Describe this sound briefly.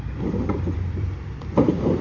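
A small car towing a trailer drives up, its engine humming steadily under road noise.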